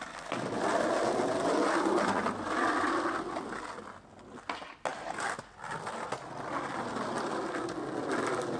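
Skateboard wheels rolling on rough asphalt, a steady gritty rumble that eases off midway and then picks up again, with a few sharp clacks of the board, about half a second in and twice more near the middle.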